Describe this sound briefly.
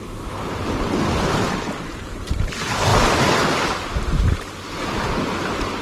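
Ocean waves breaking and washing up a sand beach.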